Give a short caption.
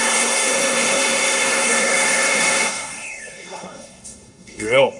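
Hydraulic power pack's electric motor and pump starting and running with a steady whine.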